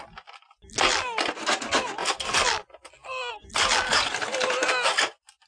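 A knife stabbing into a carded action figure's clear plastic blister pack, cracking and crunching the plastic in three bursts.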